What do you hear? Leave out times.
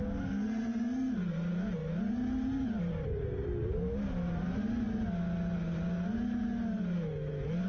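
FPV quadcopter's motors and propellers whining, the pitch rising and falling continuously as the throttle changes.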